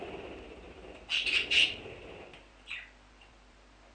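Budgerigars chattering, with a cluster of loud, sharp squawks about one and a half seconds in and a short chirp near three seconds, over a rough scuffling noise for the first two and a half seconds.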